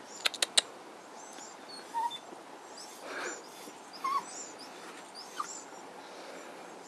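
Dog whining in a few short, soft, high whimpers, with small birds chirping faintly outside. A quick run of sharp clicks sounds about half a second in.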